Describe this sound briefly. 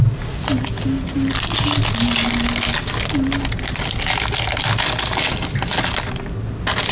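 A trading-card pack wrapper being torn open and crinkled.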